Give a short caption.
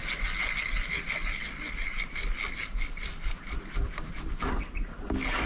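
A steady outdoor chorus of calling animals, a continuous buzzing that cuts out briefly a few times.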